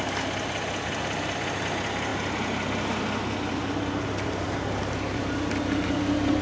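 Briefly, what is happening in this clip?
A car engine idling steadily.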